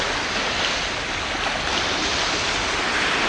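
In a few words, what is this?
waves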